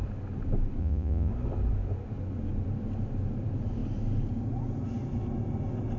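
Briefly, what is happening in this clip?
Car engine and drive noise heard from inside the cabin as the car moves off and drives along.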